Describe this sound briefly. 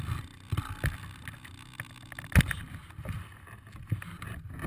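Handling noise from a GoPro on a small RC plane being picked up out of wet grass. Grass brushes and rustles against the camera, and there are irregular knocks and bumps.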